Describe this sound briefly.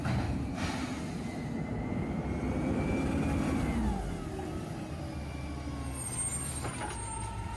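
Mack automated side-loader garbage truck running on natural gas, its hydraulic arm whining up and down in pitch as it grabs, lifts and tips a trash cart into the hopper, with several sharp clanks of cart and arm against the body.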